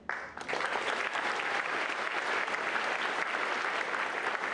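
Audience applauding, starting suddenly under half a second in after a brief hush and then holding steady.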